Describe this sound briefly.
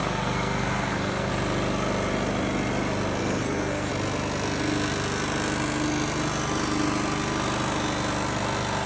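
Tracked robotic crop sprayer's motor running steadily with an even drone.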